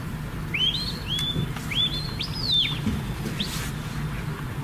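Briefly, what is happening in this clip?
A handler's shepherd's whistle giving a working sheepdog its commands.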